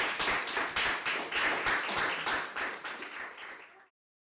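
Audience applauding: many hands clapping, fading down and then cutting off suddenly about four seconds in.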